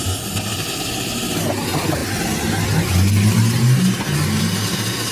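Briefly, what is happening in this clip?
Oxy-acetylene torch flame hissing steadily while it heats the brazed copper joints of a heat pump's reversing valve to unsweat them.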